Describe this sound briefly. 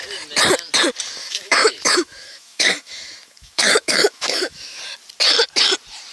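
A person coughing in a string of short, harsh bursts, mostly in quick pairs.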